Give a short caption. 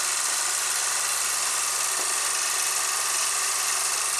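Film projector running: a steady mechanical whir and hum with hiss, unchanged as the film's picture blurs and the screen goes blank.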